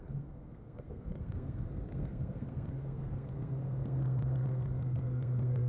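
Outboard motor driving a small boat at speed, a steady low drone that grows louder over the first few seconds and then holds, with wind rushing past.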